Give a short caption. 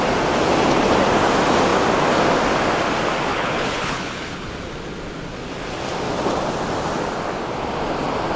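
Surf on a sandy beach: waves breaking and washing up the sand as a continuous rush that swells and eases off several times.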